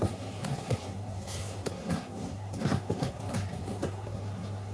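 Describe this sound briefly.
Cordless drill-driver working at screws in the corner of a laminated drawer box: short clicks and knocks over a steady low hum.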